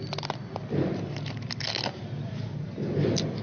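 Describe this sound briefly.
Foil-lined candy wrapper being torn open and crinkled by hand as a chocolate lollipop is unwrapped.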